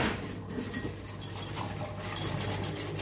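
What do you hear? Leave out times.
Wire whisk rattling quickly against a glass bowl, stirring chocolate pudding powder and sugar into a little milk.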